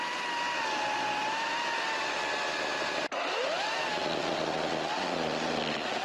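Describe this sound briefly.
Kobalt 80V cordless electric chainsaw running.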